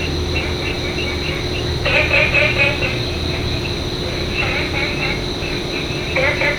Frogs sound
Binaural recordings
Sony PCM D100+ Soundman OKM II